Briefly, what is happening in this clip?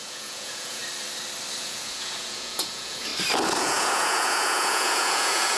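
Airbus A380 vacuum toilet flushing on a waste-system test rig. A steady hum builds and there is a single click.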